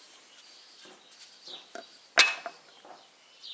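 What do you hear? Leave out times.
Sharp metallic taps of a hammer on a steel drift, driving the shift-fork shaft into a U-445 tractor's gearbox housing. The blows come in clusters.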